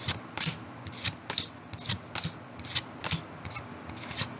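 Pokémon trading cards being flicked through one at a time in the hand, each card slid off the front of the stack with a short, sharp flick, about two a second.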